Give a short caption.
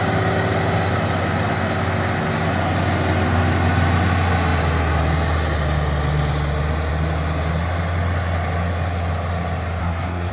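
Small crawler tractor's diesel engine running steadily while it pulls a rotary tiller through the soil.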